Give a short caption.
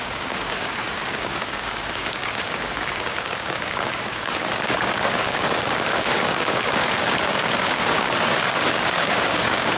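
Rain falling on a canvas wigwam cover, heard from inside.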